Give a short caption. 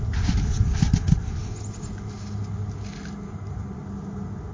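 Bernese mountain dog chewing and crunching mouthfuls of snow.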